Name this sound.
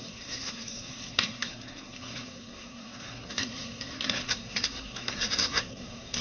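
plastic bottle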